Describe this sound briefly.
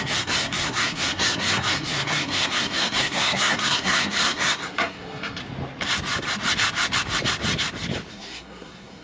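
Teak board being sanded by hand in quick, even back-and-forth strokes.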